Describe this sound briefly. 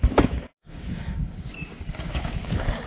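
Downhill mountain bikes coming down a rocky dirt track: tyres crunching over dirt and rock and the bikes clattering.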